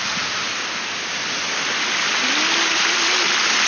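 Fountain jets splashing into a tiled pool: a steady rush of falling water that grows louder about halfway through.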